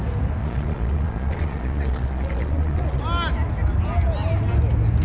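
Outdoor youth soccer field ambience: distant high shouts of young players, a few short calls near the middle, over a steady low rumble.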